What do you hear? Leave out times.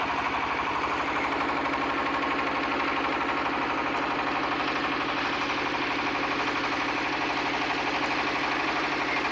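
Engine-driven mobile clay brick extruder running steadily under load, its motor chugging with a fast, even beat while it presses out raw bricks.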